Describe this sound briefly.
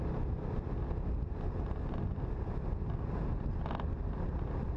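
Motorcycle ride at road speed: the bike's engine running steadily under wind rushing over the microphone.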